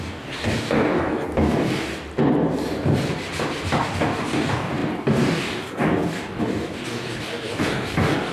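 Irregular thumps and knocks, roughly one a second at uneven spacing, each with an echoing tail, from hand work with dough and filling at a wooden workbench while kosa samsa are being made.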